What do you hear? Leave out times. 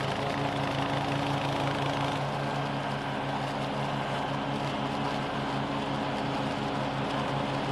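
Toro TimeMaster 30-inch walk-behind mower's engine running steadily under load as it mows and mulches grass and fallen leaves.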